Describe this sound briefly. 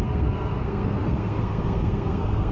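Steady low drone of a river launch's engine running underway, with some wind on the microphone.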